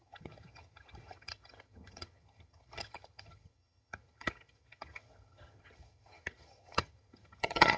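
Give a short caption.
Plastic shrink-wrap being torn and peeled off a cardboard booster box.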